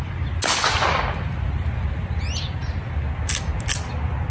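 A single shot from a Henry lever-action garden gun firing a .22 birdshot shot shell: a sharp crack with a short ring-out about half a second in. About three seconds later come two quick metallic clicks as the lever is cycled, over a low wind rumble on the microphone.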